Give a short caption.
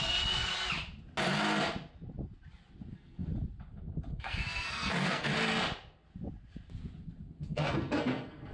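Cordless drill running into the wooden 2x4 cart frame in several runs, boring pilot holes and driving screws.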